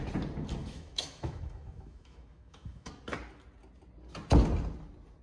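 A door being opened and passed through, with a series of latch and handle clicks and knocks, then swinging shut with a heavy thud about four and a half seconds in.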